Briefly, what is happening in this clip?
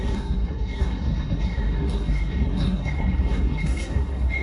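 Amtrak diesel-hauled passenger train passing.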